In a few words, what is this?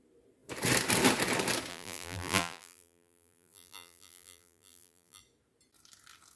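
fried shallots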